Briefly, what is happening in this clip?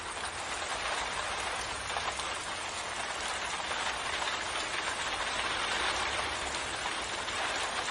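Steady rain falling, an even hiss of drops.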